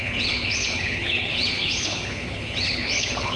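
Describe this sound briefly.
Small birds chirping faintly in the background.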